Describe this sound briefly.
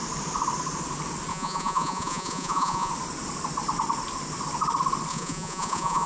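Forest insects calling.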